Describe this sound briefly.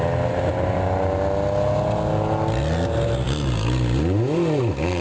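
Rally car engines accelerating hard through the gears.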